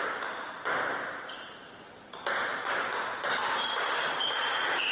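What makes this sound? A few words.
table tennis ball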